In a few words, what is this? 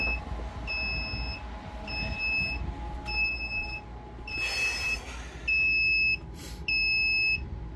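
alarm buzzer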